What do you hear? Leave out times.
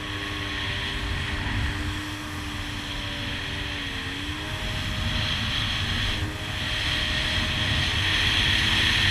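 Yamaha GP1200R personal watercraft's two-stroke three-cylinder engine running under way.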